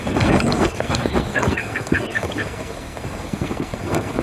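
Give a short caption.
Several birds chirping and calling on and off throughout.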